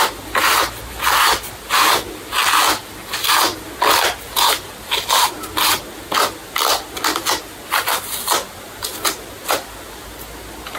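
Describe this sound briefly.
Tufts of cotton being pressed and drawn onto the fine wire teeth of a hand carder.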